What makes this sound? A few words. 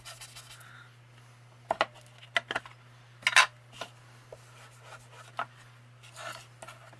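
ink dauber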